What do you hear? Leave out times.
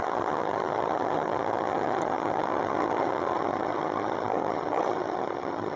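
JR Shikoku 2000 series diesel railcars rolling slowly past and pulling away as they shunt, their running noise slowly fading.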